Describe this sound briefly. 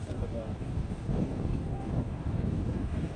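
Wind buffeting the microphone: an irregular low rumble, with faint voices of people talking in the background.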